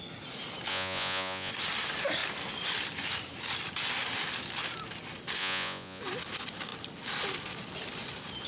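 Dry leaf litter crackling and rustling in irregular bursts as young long-tailed macaques shuffle and shift on it, with a few faint short high chirps.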